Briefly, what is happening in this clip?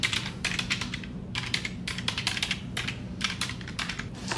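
Fast typing on a laptop keyboard with long fingernails: quick runs of key clicks broken by short pauses.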